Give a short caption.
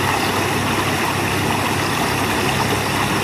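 Shallow stream running over stones, a steady rushing of water.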